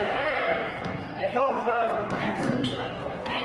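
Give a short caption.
A basketball being dribbled on a hardwood gym floor, with voices calling out over it, echoing in a large gymnasium.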